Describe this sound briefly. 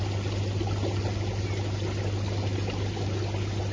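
Water pouring and trickling steadily.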